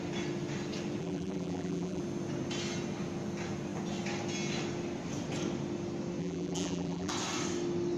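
Leaf-spring production machinery running with a steady hum, with several sharp metallic clanks from the presses and hot steel being worked. The loudest clank comes about a second before the end.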